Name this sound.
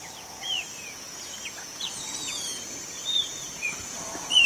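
songbird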